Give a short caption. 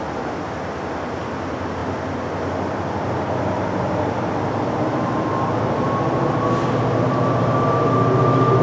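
An NJ Transit Alstom PL42AC diesel passenger locomotive and its train approaching.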